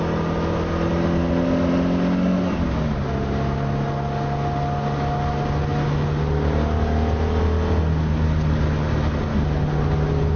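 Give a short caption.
Alfa Romeo Bertone coupé's twin-cam four-cylinder engine, heard from inside the cabin, pulling hard on track, its pitch climbing and dropping with the gear changes.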